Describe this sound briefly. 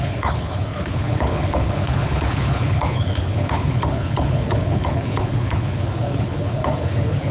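Cleaver chopping roast pork on a block.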